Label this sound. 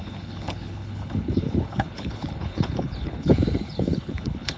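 door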